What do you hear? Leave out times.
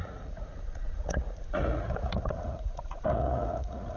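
Underwater recording.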